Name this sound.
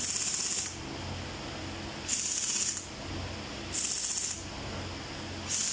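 air blow gun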